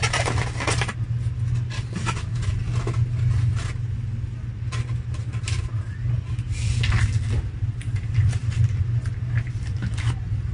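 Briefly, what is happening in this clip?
Styrofoam takeout clamshell boxes being opened and handled.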